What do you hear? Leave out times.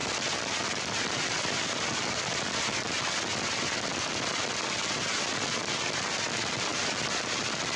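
Heavy rain pouring onto a leafy tree canopy, a steady, even hiss with no change throughout.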